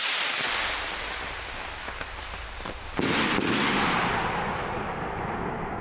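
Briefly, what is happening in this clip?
Two Volador de Trueno salute rockets.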